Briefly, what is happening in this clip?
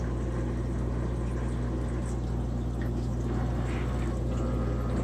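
Aquarium filter running: a steady sound of moving water over a low, even hum.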